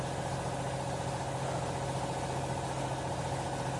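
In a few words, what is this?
hydraulic baler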